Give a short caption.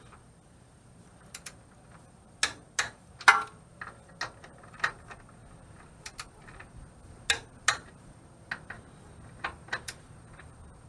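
Hand socket ratchet clicking in short, irregular strokes as a bolt is turned.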